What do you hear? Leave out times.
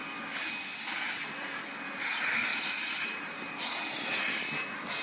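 Vacuum cleaner running with a steady high whine.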